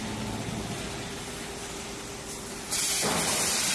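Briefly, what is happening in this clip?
CNC plasma cutting table's torch cutting steel sheet.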